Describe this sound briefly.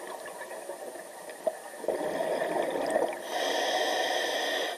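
Scuba diver breathing through a demand regulator underwater: a short hissing inhalation.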